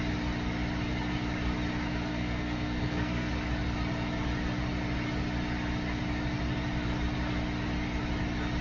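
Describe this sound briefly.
Hot air rework station blowing steadily onto a chip to melt its solder: an even rush of air over a steady motor hum, with the air pressure set a little high.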